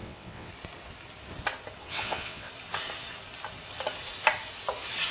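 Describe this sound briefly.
Light clinks of a steel pressure cooker.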